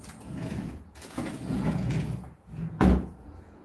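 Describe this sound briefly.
Kitchen drawer being rummaged through.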